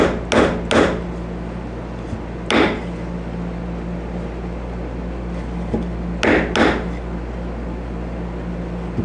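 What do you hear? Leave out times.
Small hammer tapping at the workbench.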